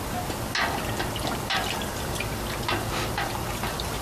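Four light metal clinks, spread unevenly, as a long spoon and the lid knock against a stainless steel brew kettle.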